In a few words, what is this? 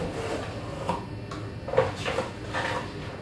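knocks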